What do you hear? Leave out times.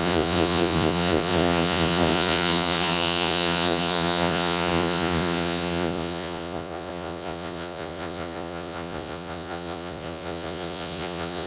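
Bagnall 0-4-0ST saddle-tank steam locomotive running along the track with steam hissing and its wheels clacking on the rails. It grows louder as it comes close.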